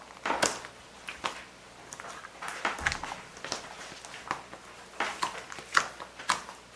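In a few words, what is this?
slime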